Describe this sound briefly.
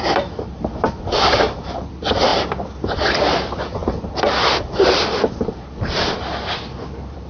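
Cloth rustling and rubbing on a table top as a garment is folded and rolled up by hand, close to the microphone.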